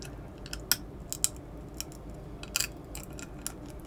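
Close-miked chewing of seafood-boil food, with several short, sharp mouth clicks and crunches spread through.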